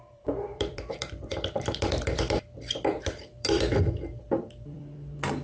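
Metal spoon clinking and scraping against a small glass bowl while stirring a thick sauce: a rapid, irregular run of sharp clicks lasting about four seconds. After it, a faint steady hum and one more knock.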